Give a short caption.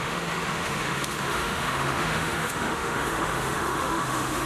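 Kubota B2261 compact tractor's three-cylinder diesel engine running steadily. The sound changes abruptly several times where the footage cuts between scenes.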